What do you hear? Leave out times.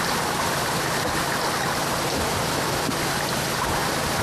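Small motorboat moving slowly at no-wake speed: a faint steady motor hum under water washing along the hull.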